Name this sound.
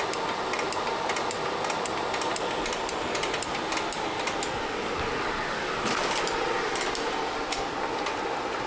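drum brake adjuster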